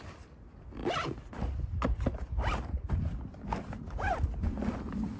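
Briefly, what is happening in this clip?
Zippers on a daypack being pulled in short, repeated strokes, with rustling as gear is packed into it.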